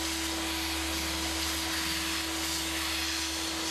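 Vacuum cleaner hose sucking loose sawdust off a freshly carved wooden relief: a steady motor tone under the rush of air and chips through the nozzle.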